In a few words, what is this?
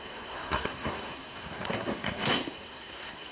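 footsteps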